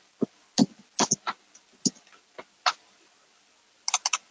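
Computer keyboard keystrokes: scattered single taps, then a quick run of four near the end.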